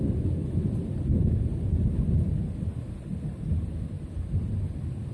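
Thunder rumbling on in a long, uneven roll that slowly weakens.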